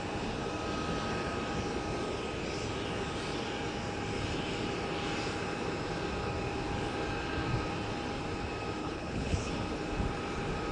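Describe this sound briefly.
Pilatus PC-12 NG single-engine turboprop (Pratt & Whitney PT6A) landing and rolling out: a steady engine hum with a constant whine over it, heard from a distance.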